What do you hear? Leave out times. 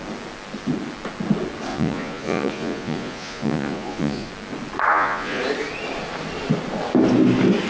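Lawn bowls on an indoor carpet mat: an attacking delivery rolls up the mat and knocks into the bowls of the head.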